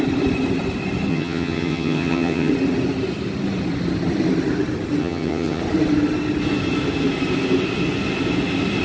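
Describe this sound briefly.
An ICE high-speed train running past on the platform track: a long, steady rush of wheel and running noise with a low hum.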